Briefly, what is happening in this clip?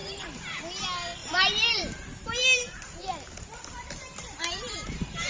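Children's high-pitched voices talking and calling out while they play a game.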